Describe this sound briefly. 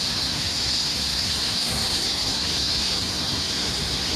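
Steady, high-pitched insect chorus.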